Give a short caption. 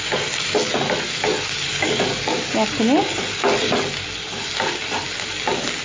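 Chopped onions sizzling in butter in a kadai while a wooden spatula stirs them, scraping and knocking against the pan.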